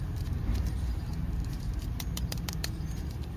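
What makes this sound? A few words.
candy wrapper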